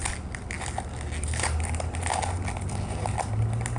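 Plastic Pokémon card packaging crinkling and crackling as it is handled, a dense run of small irregular crackles.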